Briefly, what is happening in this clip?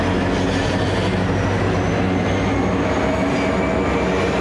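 Pair of diesel-electric freight locomotives hauling a loaded grain train, their engines running with a steady hum, the hopper wagons rolling behind.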